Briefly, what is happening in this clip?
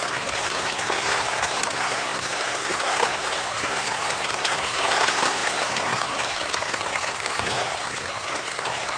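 Pond water splashing and churning as a dense shoal of red tilapia thrashes at the surface.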